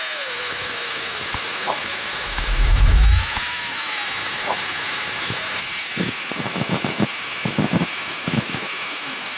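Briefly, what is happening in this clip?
Handheld angle grinder grinding the steel of a pair of forged blacksmith's tongs: a steady, loud hissing grind over a high motor whine.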